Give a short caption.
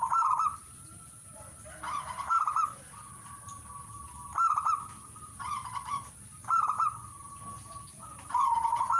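Zebra dove (perkutut) cooing.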